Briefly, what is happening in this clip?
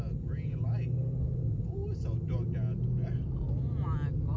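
Car driving, heard from inside the cabin.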